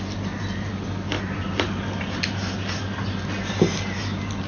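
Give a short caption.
Eating by hand: fingers working rice against steel plates.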